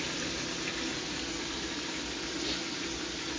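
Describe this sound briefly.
Tilapia pieces frying in oil in a nonstick pan: a steady sizzle.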